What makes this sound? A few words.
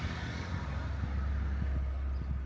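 street ambience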